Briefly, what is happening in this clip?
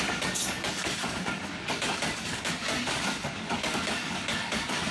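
Passenger coaches of an express train rolling past close by, their wheels clicking rapidly and continuously over the rail joints.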